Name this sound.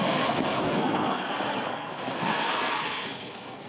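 ocean waves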